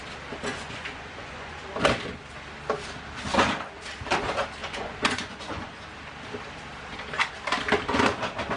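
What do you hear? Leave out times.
Clutter being picked up off the floor by hand: irregular clatter and knocks of plastic toys and other odds and ends being handled and dropped, with some rustling.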